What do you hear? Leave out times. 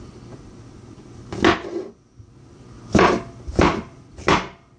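A series of about seven separate knocks and clunks of objects being handled in a small kitchen, each short and sharp with a brief ring.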